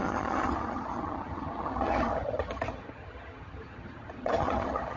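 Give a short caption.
Skateboard wheels rolling over concrete, a rough rush that comes and goes.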